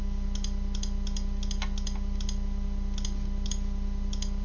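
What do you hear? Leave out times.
Computer mouse clicking.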